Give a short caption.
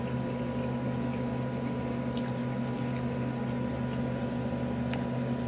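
Steady electrical hum of a running appliance motor, low and unchanging, with a thin high tone held over it and a few faint clicks now and then.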